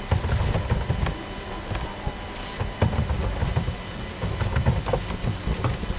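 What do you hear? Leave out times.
Computer keyboard keys clicking in an irregular run of keystrokes as text is typed, over a low background hum.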